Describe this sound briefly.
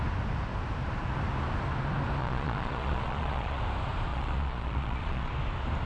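Steady low rumble of a car driving along city streets: road and traffic noise with wind buffeting the microphone of a car-mounted camera.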